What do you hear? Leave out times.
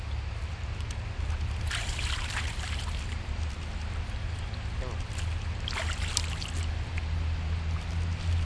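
River water rushing over rocks, a steady deep rumble with a hiss of spray above it.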